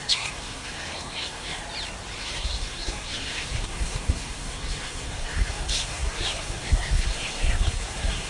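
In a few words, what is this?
train horn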